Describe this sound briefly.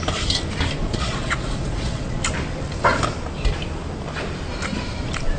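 Eating rice by hand from a metal plate: fingers scraping and tapping the plate as the rice is gathered into balls.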